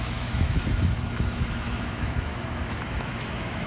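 City street traffic: car engines running with a steady low rumble and hum, a little louder for a moment about a second in.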